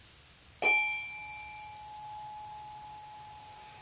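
Tuning forks struck once with a small mallet about a second in, then ringing on in a steady, pure tone; the higher overtones fade within about a second and a half while the main tone keeps sounding.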